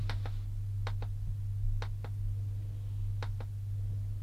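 Buttons on a handheld controller clicking while scrolling through a streaming menu: short sharp clicks, mostly in quick pairs, about once a second, over a steady low hum.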